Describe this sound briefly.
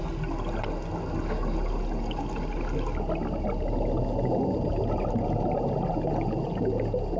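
Muffled underwater rumble and gurgling.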